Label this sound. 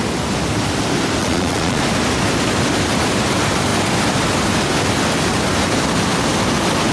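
stream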